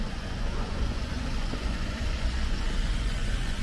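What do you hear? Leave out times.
Street traffic with vehicles driving past.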